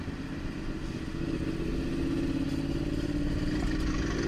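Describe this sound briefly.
Motorcycle engine running in traffic, its pitch rising and falling with the throttle, over a low wind rumble.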